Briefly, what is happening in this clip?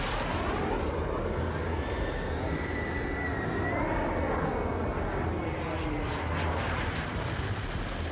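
Small model-jet turbine engine (KingTech 170) on a radio-controlled BAE Hawk.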